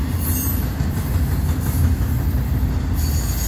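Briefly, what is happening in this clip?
Double-stack intermodal freight train's well cars rolling past close by: a steady low rumble of steel wheels on rail.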